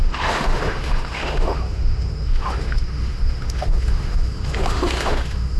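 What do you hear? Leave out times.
A hooked smallmouth bass splashing at the water's surface in several irregular bursts as it is played in on the line, over a steady low rumble.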